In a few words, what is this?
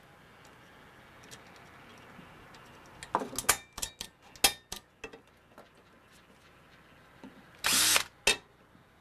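drill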